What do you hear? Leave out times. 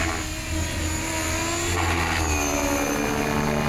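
Align T-Rex 550 electric RC helicopter flying 3D manoeuvres: the whine of the motor and main rotor rises and falls in pitch as the collective is worked.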